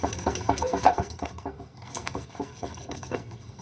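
Wire balloon whisk beating thick pastry cream in a stainless steel saucepan, its wires clicking and scraping against the pot in quick strokes, briefly quieter a little before the middle.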